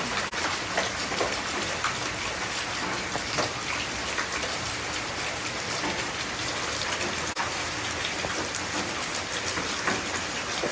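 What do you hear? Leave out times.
Heavy rain falling steadily on a wet concrete pavement, with many individual drops splashing in the surface water.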